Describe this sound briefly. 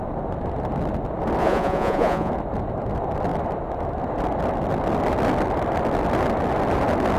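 Loud, steady wind buffeting on the microphone of a camera mounted on a Ducati Multistrada motorcycle riding at speed, mixed with the bike's running and road noise.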